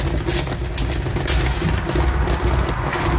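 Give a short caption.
Crisp savoy cabbage leaves crackling and snapping as damaged bits are picked and torn off by hand: a run of short sharp clicks.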